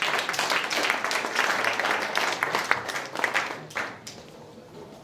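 Small audience applauding, a dense patter of claps that dies away about four seconds in.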